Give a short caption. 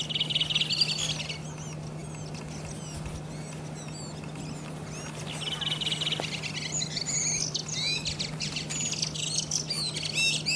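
Redwing singing in two phrases.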